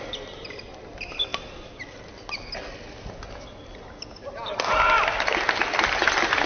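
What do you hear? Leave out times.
Badminton rally: sharp hits of the shuttlecock on racket strings and court shoes squeaking on the floor.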